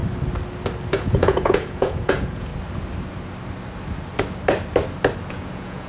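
Small metal parts clinking as they are picked through by hand on a wooden bench: a quick run of sharp clicks, then three louder ones a couple of seconds later. A faint steady hum runs underneath.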